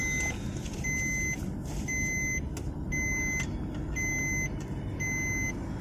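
Car's seat-belt reminder chime: a short high beep about once a second, repeating steadily over the engine and road rumble in the cabin, the warning for an unfastened front passenger belt.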